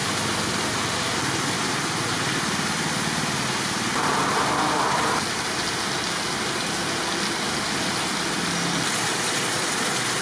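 Steady rushing background noise with a faint steady hum; it swells a little for about a second, about four seconds in.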